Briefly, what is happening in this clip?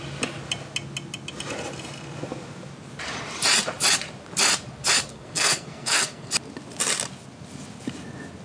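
Masking tape being handled, torn and peeled from gauge needles, with crinkling and scattered clicks.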